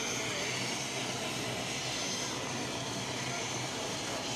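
Helicopter's turbine engines and rotor running steadily on the ground: a loud, even high whine over a low drone.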